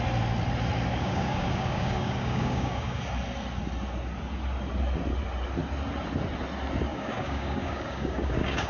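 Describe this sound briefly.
Caterpillar 312 hydraulic excavator working, its diesel engine running with a steady low drone as it loads dirt into a dump truck, with a few sharp knocks now and then.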